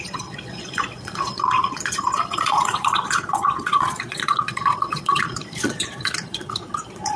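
Soak water draining off soaked sorghum grains from a steel bowl into a steel mug: an irregular trickle with drips and splashes, heaviest in the middle and thinning toward the end.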